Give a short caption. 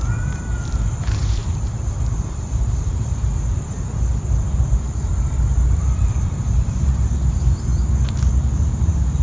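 Steady, high-pitched insect chorus, a constant drone with no break, over a low rumble.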